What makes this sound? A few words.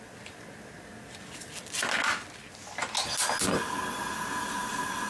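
mussel shells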